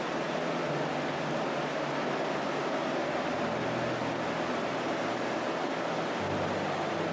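Electric train standing at a platform with its equipment running: a steady rushing noise over a low hum, the hum shifting in pitch about six and a half seconds in.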